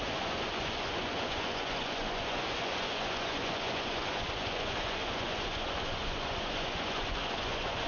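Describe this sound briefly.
Heavy hailstorm: dense hailstones and rain pelting the ground, a loud, steady hiss and clatter.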